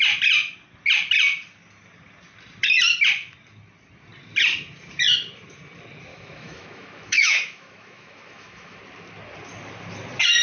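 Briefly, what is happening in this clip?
Caged Alexandrine parakeets squawking: about sixteen short, loud, harsh calls at irregular intervals, some in quick pairs.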